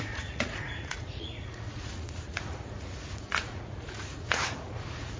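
Dry red dirt being crumbled by hand in a bowl: soft gritty crunching with a few scattered sharp crackles of clumps breaking, the loudest about three-quarters of the way through.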